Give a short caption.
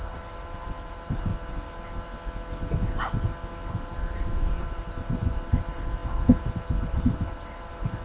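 A quiet room with a steady faint electrical hum and irregular soft, low thumps and rustles as people shift about on the floor.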